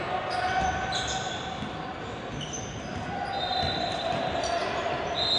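Basketball dribbled on a hardwood gym floor, with sneakers squeaking on the court about three and a half seconds in and again near the end, over the echoing din of a large gym.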